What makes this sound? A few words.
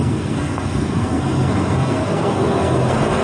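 drink can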